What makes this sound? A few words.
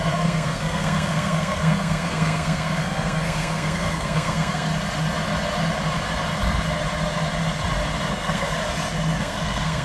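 engine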